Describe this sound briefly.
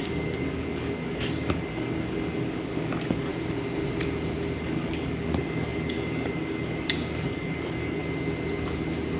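A spoon clinking against a plate and a plastic salad container during a meal, a few scattered light clicks.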